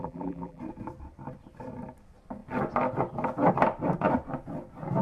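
A hand rubbing bait back and forth on the inside wall of a wooden top-bar beehive box: a rapid series of rough scraping strokes on the wood. The strokes get louder and faster about halfway through, and there is a sharp knock at the very start.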